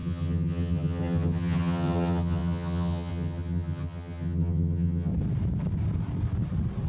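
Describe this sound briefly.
Wind buffeting the microphone, a steady uneven low rumble.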